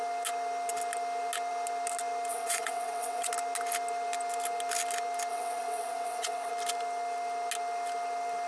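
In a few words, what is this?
machine hum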